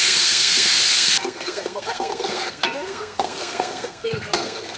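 Chopped dried chili paste sizzling loudly in hot oil in a metal pot while a ladle stirs it. About a second and a half in the sizzle cuts off, and the metal ladle scrapes and knocks against the pot a few times.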